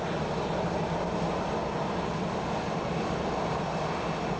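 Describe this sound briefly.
Airliner jet engines running steadily: an even rushing noise with a faint high whine.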